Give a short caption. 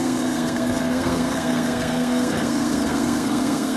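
Two-stroke dirt bike engine running.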